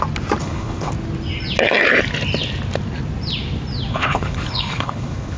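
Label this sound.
spatula scraping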